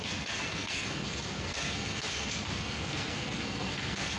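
Pakistan Express passenger coaches rolling past at speed: a steady rumble of wheels on rails, with sharp clacks at irregular intervals as the wheels cross rail joints.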